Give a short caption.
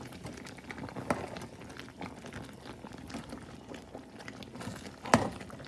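Chicken meatballs in sauce boiling in an aluminium pot, a steady fine bubbling and popping as the sauce cooks down.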